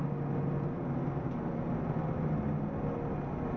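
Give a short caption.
Running noise of a Mitsubishi Fuso PDG-AA273KAN diesel city bus under way, heard from inside. The engine note steps up and down several times as the bus pulls and eases off, over steady road and drivetrain noise.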